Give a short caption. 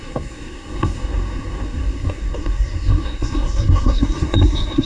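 Gloved hands handling thin drip irrigation tubing and fitting drip emitter stakes onto it close to the microphone: irregular clicks, knocks and rustles over a low rumble. Faint bird chirps now and then.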